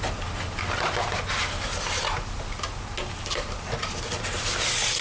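Cardboard packaging being handled, with scattered light clicks and taps as the cardboard insert and plastic parts are moved on a table, and a short papery rustle near the end.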